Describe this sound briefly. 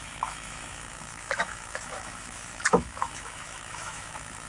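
Kayak paddle strokes: a series of short splashes and knocks from the paddle dipping into the water and touching the hull, five or six at uneven spacing.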